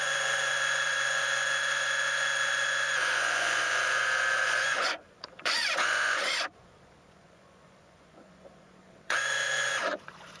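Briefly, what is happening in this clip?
RC mini boat's motor heard from on board the hull, whining steadily at a near-constant pitch.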